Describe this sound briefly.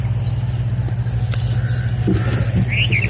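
A steady low drone, like a running engine, throughout.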